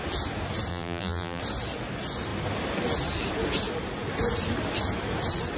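Hand-pumped spray bottle misting water in quick repeated squirts, a short hiss about twice a second over a steady softer hiss.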